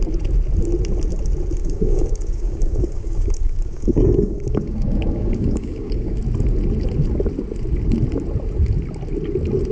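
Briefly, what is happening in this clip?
Muffled underwater water noise heard through a GoPro's waterproof housing: a low, uneven churning and sloshing with faint scattered clicks.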